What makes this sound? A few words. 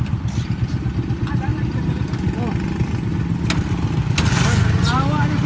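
motorcycle engine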